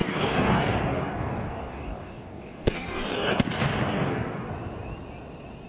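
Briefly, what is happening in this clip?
Nine-shot 500-gram fireworks repeater cake firing 3-inch shells.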